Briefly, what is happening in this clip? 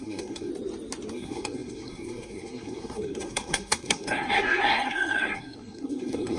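A flock of pigeons cooing steadily and continuously.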